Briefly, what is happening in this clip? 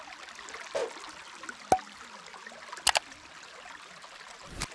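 Shallow forest stream running over rocks, a steady rushing burble of water, with several brief sharp knocks scattered through it.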